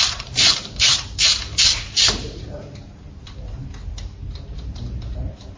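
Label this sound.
ratchet wrench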